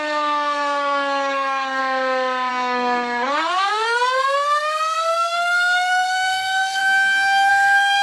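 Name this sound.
siren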